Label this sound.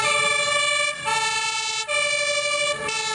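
siren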